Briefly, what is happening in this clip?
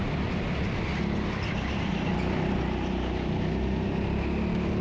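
Go-kart racing at speed, its motor note rising and falling as it slows for corners and accelerates out of them.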